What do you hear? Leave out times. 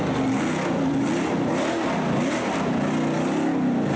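Lifted Chevy mud truck's engine revving up and down as it churns through mud and water on tall tractor-tread tires.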